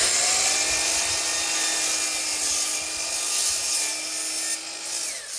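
Miter saw blade spinning up with a rising whine, cutting a 45-degree angle through a length of baseboard trim laid flat, then whining down as the blade coasts to a stop near the end.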